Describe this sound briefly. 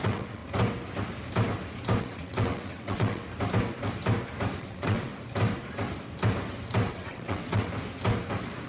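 1994 Amada Pega 357 CNC turret punch press punching sheet metal.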